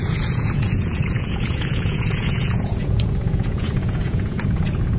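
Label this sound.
fishing lure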